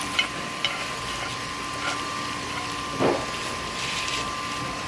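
Yellowtail pieces and kuruma prawns frying in soy sauce and the fish's own fat in a large metal pan, a steady sizzle, with a metal spoon clinking and knocking against the pan a few times as the glaze is spooned over. A steady hum runs underneath.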